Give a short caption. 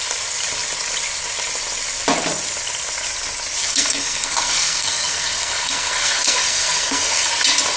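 Raw chicken and fresh mint and coriander sizzling in the still-hot oil left from frying onions in a pressure cooker, the stove already off, while a steel spoon stirs them with scattered sharp knocks and scrapes against the pot.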